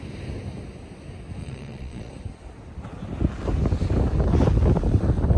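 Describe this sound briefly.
Small ocean waves breaking and washing up a sandy beach, with wind buffeting the microphone.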